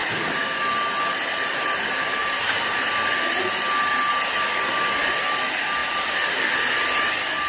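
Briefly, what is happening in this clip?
Cordless stick vacuum cleaner running steadily while it is pushed back and forth over a rubber floor mat, with a constant high whine from its motor over the rush of air.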